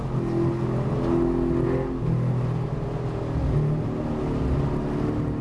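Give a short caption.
V8 race car engine heard from inside the cabin, revving up hard and dropping back several times as it is driven through gear changes, braking and corners.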